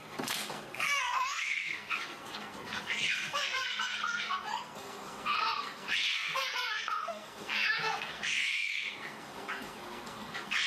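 Baby laughing in repeated bouts, high-pitched laughs rising and falling in pitch with short pauses between them, set off by a dog playing around it.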